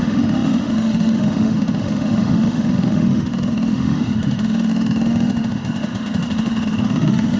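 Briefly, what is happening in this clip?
KTM 300 XC-W two-stroke single-cylinder dirt bike engine running under load, its pitch rising and falling as the throttle is worked.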